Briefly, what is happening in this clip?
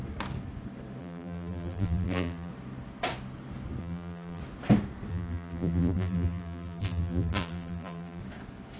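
Irregular clicks and knocks from handling the opened monitor's parts and tools, about a dozen of them.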